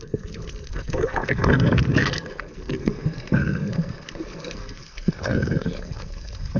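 Underwater sound picked up by a diving camera on a reef: muffled churning and gurgling of water, loudest between about one and a half and two and a half seconds in, with scattered sharp clicks.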